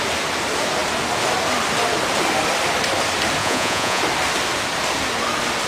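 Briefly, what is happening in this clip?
Steady splashing of swimmers racing front crawl in a pool, with faint voices in the background.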